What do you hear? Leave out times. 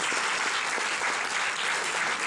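Audience applauding: many hands clapping at once, a steady, loud clatter.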